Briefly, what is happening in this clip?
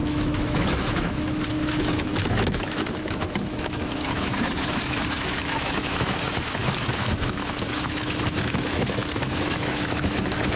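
A bulk-waste garbage truck's engine runs at raised speed under dense crackling and crunching as its hydraulic packer crushes bulky waste.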